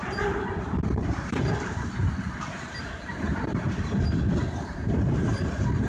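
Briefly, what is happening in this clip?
Freight train tank cars rolling past close by: a steady low rumble of steel wheels on the rails that swells and eases in waves.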